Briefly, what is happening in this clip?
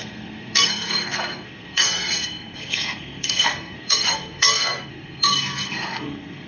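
Spatula stirring tomatoes and sugar syrup in a metal kadai. It starts with soft scraping.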